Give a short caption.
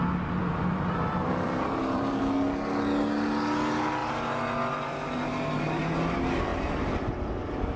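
Car engines running hard at full throttle in a highway roll race started from about 60 mph. The engine note holds steady.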